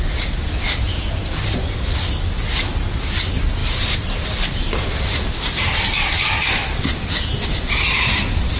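Stiff-bristled hard grooming brush flicked across a horse's coat in quick repeated strokes, a faint scratchy swish about twice a second, flicking dirt and shed hair off her.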